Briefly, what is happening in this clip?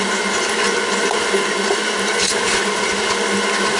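Sped-up scratching of a drawing tool on paper, sped up threefold: a steady buzzy scratching over a constant hum, with a few sharp clicks.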